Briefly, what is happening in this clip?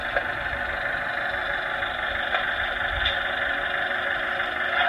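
LGB G-scale garden-railway model railcar running slowly along the track: a steady whirr of its motor, gearing and wheels on the rails.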